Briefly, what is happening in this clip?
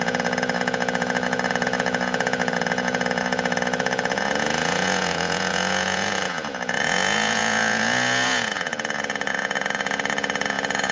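HP 61 two-stroke nitro glow engine running steadily on a test stand while warming up, set rich and four-stroking.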